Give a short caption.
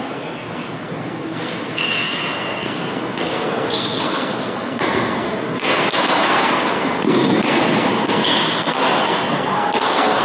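Badminton rackets striking shuttlecocks, sharp pops that echo in a large sports hall.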